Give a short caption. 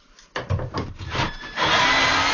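Cordless drill running in two goes into the wooden cabinet frame.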